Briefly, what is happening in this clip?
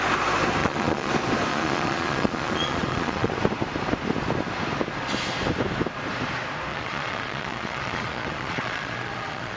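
Rail crane engine running steadily while the crane holds a track panel on its hook.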